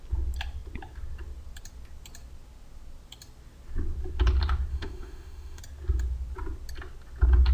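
Scattered clicks of a computer mouse and keyboard being worked at a desk, with a low rumble coming and going in short spells.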